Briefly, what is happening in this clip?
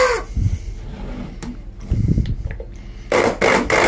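Hand-held stick blender blending a thin chocolate sauce in a plastic measuring jug. It starts in a series of quick on-off bursts.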